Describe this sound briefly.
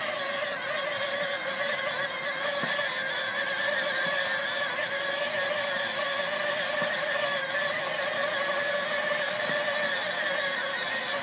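Electric motor and gearbox whine of a Fisher-Price Power Wheels ride-on car driving across grass, a steady whine whose pitch wavers as its speed changes.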